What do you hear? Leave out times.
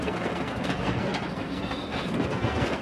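Tracked excavator demolishing brick buildings.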